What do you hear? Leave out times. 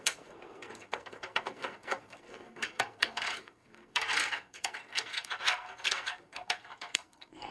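Irregular light clicks, knocks and rustling from hands handling a PC case and feeding the front-panel audio cable through it.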